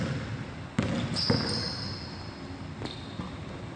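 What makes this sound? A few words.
basketball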